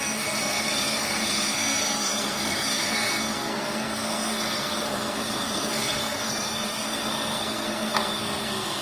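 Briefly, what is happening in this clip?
Laguna woodworking bandsaw running and cutting along a curved line through a thick block of wood. It runs steadily.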